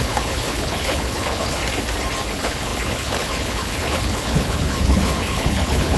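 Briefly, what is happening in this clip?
Steady rain falling.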